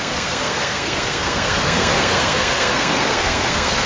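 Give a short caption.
Surf washing up on a sandy beach.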